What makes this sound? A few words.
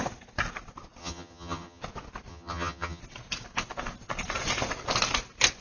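book pages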